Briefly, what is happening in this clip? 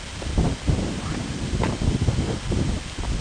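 Wind buffeting the microphone in an uneven low rumble, with a few faint crunches of footsteps on gravel as the camera is carried forward.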